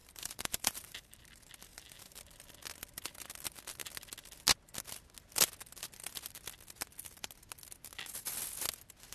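LEGO plastic bricks clicking and rattling as the cylinder head of a brick-built model engine is handled and pressed back onto its block: irregular small clicks with a few louder snaps, and a short scraping rustle of plastic near the end.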